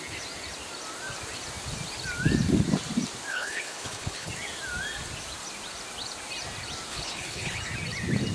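Birds calling around the ground: one bird repeats a short wavering call four times about a second apart, over many small high chirps from other birds. A brief loud low rumble comes about two seconds in.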